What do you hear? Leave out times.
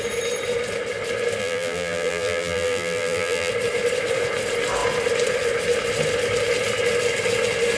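Glass electric kettle heating water.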